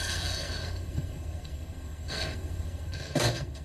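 Cordless drill-driver running as it snugs a microwave mounting screw, its clutch ratcheting with light torque, then stopping about a second in. A short, loud burst of noise follows about three and a half seconds in.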